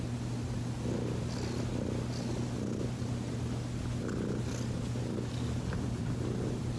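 Domestic cat purring faintly, a low steady rumble that pulses a little under a second apart.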